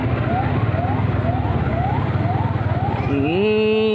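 Vehicle driving with steady engine and road rumble and a faint rising squeak repeating about twice a second. About three seconds in, a horn gives one long steady honk lasting about a second.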